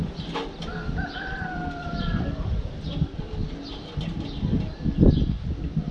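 Outdoor ambience with one long, slightly falling bird call lasting about a second and a half, starting about half a second in, and short chirps scattered through. Under it runs an uneven low rumble with thumps, the loudest about four and a half seconds in.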